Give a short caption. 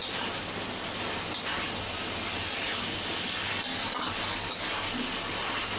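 Beef pieces, potato, onion and chillies in a dark soy sauce sizzling in a wok as a spatula stirs them, with scattered sharp clicks and scrapes of the spatula against the pan.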